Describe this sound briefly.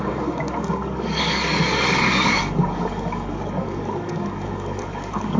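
A scuba diver breathing through a regulator, heard underwater.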